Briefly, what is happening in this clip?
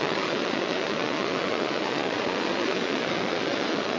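River whitewater rushing over a rocky ledge and riffle in a steady, loud roar. The river is running high with water released from the dam.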